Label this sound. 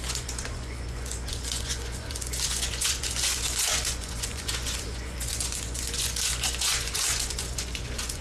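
card pack wrapper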